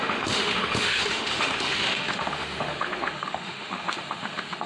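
Fish curry broth boiling in a pan, with a steady crackle of small popping bubbles; two sharper knocks about half a second and a second in.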